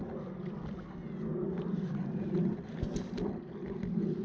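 Wind buffeting the microphone over water lapping around a wading angler, with a few sharp clicks about two and a half seconds in.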